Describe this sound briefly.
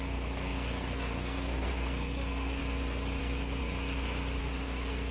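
Pressure washer running steadily, its water jet hissing against a semi truck's wheel and chrome fuel tank.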